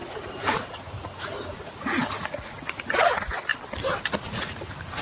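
Steady high-pitched insect chorus, with faint rustling and steps through grass and undergrowth.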